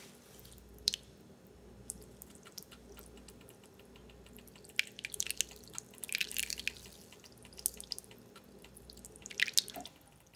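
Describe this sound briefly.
Bialetti Mini Express moka pot heating on an electric coil burner.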